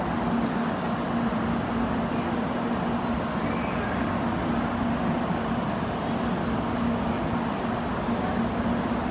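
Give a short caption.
N700 series (small-a) Shinkansen train running slowly along the platform and braking to a stop. A steady rumble carries a low hum.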